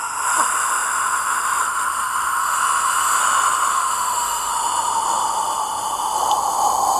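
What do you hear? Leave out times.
One long, drawn-out human breath, amplified.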